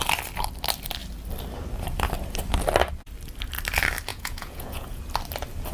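Close crunching and chewing of crisp food right by the phone's microphone: a dense, irregular run of sharp crunches and crackles.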